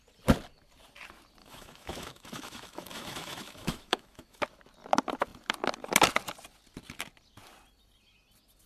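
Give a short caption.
Plastic candy wrappers crinkling and tearing as jelly candies are unwrapped by hand, in irregular bursts with occasional sharp clicks.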